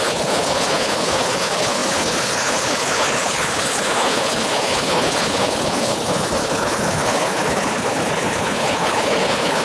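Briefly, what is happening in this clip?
Small ocean waves breaking close by and foaming up a sandy shore.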